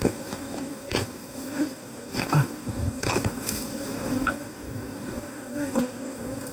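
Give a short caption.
Honeybees buzzing steadily around their exposed nest.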